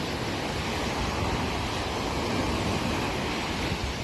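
Ocean surf breaking and washing up the sand in a steady rush, swelling to a peak midway and easing near the end.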